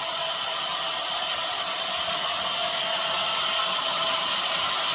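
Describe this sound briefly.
HO scale model freight train, led by a GE Dash 9-44CW model locomotive, running on the layout track: a steady mechanical whir and rattle from the motor and the wheels on the rails. It grows steadily louder as the train approaches.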